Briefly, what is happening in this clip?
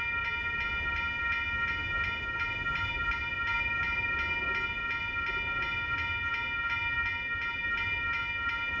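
Freight train's boxcars rolling through a grade crossing, the wheels rumbling low on the rails, while the crossing bell rings steadily over it.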